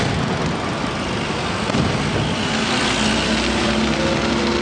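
Aerial firework shells bursting overhead: a continuous rumble of booms and crackle, with a heavy boom at the start and another about two seconds in.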